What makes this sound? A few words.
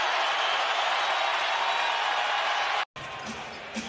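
basketball game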